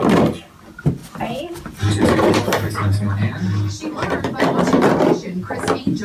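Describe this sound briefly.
Empty plastic milk jug crackling and knocking against the floor in irregular bursts as a German Shepherd mouths and shoves it.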